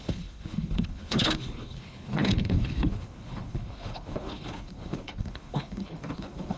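Knocks, thumps and rustling of a person climbing out of the back of a pickup truck under a camper shell, with the loudest bangs about one and a half seconds in and again at around two and a half to three seconds.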